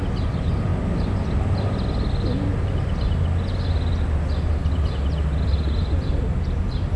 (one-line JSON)
{"title": "Pl. Georges Clemenceau, Aix-les-Bains, France - Le triangle des pigeons", "date": "2022-07-09 11:45:00", "description": "Trois cèdres délimitent un triangle refuge pour les pigeons, un verdier et quelques moineaux complètent l'avifaune, dans les véhicules de passage on distingue le bruit de moteur caractéristique de la voiturette sans permis fabriquée à Aix, l'Aixam.", "latitude": "45.69", "longitude": "5.91", "altitude": "249", "timezone": "Europe/Paris"}